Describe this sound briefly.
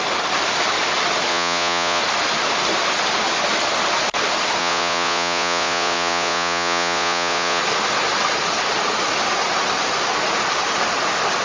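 Creek water rushing steadily over rocks and a small cascade.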